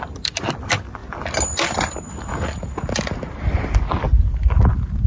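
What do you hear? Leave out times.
Handling of an 1866-pattern Peabody falling-block rifle's action: a dozen or so sharp, separate metallic clicks and clinks as the breech is worked before the shot.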